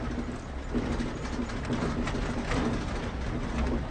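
Vehicle cabin noise while driving over a snowy surface: a steady low engine and road rumble, with a low hum that sets in about a second in.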